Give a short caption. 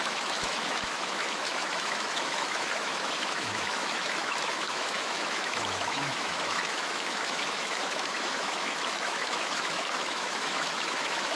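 Shallow mountain stream running over stones in a small riffle: a steady, even rush of water.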